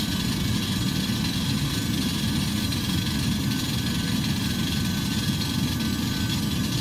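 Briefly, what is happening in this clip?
Steady turbine whine over a low rumble from the parked Airbus A319 running at the gate.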